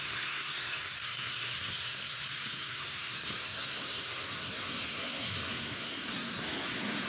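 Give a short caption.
N-gauge model train running on TOMIX canted track.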